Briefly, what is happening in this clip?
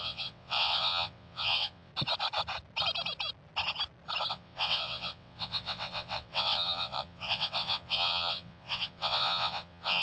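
A brood of 16-day-old Japanese tit nestlings calling in their nest box: short chirping calls repeated rapidly, one burst after another with brief gaps.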